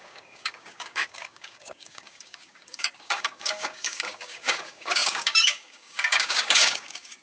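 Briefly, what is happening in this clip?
Flathead screwdriver prying and wiggling plastic grommets out of a thin sheet-metal hood latch mount.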